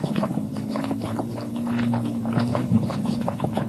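Close-miked eating sounds: chewing with many small wet mouth clicks, and fingers picking at a beet pakora on a glass plate. A low steady hum grows louder near the end.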